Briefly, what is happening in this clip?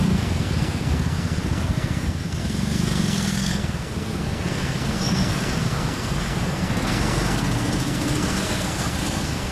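Close street traffic.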